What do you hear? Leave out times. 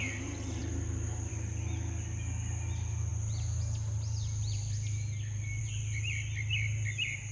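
Outdoor ambience.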